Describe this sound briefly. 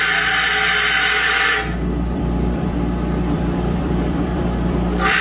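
Bench grinder running while a steel knife blade is ground against its wheel to take it down to thickness, a steady grinding hiss.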